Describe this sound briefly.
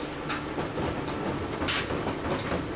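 Cabin running sound of an Ohmi Railway 800 series electric car (motor car MoHa 1809) under way.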